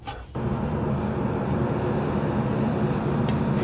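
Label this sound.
hammer and anvil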